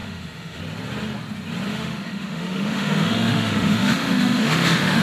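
Rock buggy's engine revving hard under load as it climbs a rocky ledge. The revs rise and fall repeatedly, and it grows louder about halfway through.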